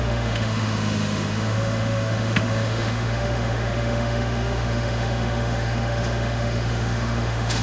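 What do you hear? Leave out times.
Bobcat mini excavator's diesel engine running steadily under digging load.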